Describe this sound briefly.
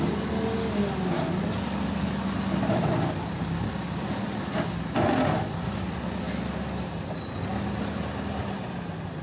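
Diesel engine of a JCB 3DX backhoe loader running, its pitch rising and falling as the machine manoeuvres.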